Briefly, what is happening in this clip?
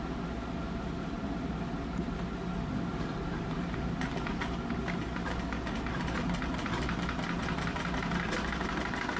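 Sewing machine running in stitching runs.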